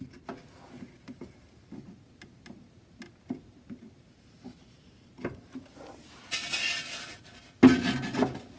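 Small scrapes and taps of a bent metal raking tool combing molten glass in the base of a ceramic microwave kiln. Near the end comes a short scraping hiss, then a louder clunk as the kiln's lid is set back on.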